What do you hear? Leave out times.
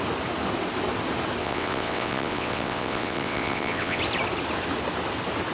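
Steady rush of a flowing river, with small birds chirping in short high notes and a few brief whistles scattered over it.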